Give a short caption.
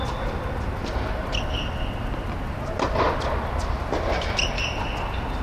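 Tennis rally on an indoor hard court: sharp pops of racket strings hitting the ball.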